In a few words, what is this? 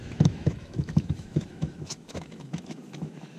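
fishing reel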